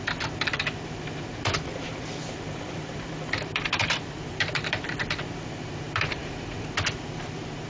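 Computer keyboard being typed in short bursts of keystrokes with pauses between, as a short command is entered at a terminal. A faint steady low hum runs underneath.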